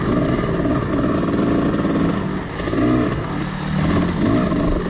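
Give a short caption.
Kawasaki KX 250 two-stroke dirt bike engine heard from on board, revving up and down through the gears, with the throttle chopped briefly several times.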